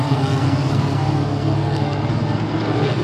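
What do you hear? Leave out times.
Several front-wheel-drive stock car engines running together as the pack races past on the oval. Their engine notes glide up and down as the cars go by.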